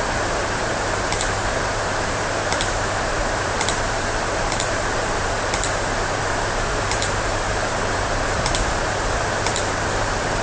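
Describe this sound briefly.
Computer mouse clicking at an irregular pace.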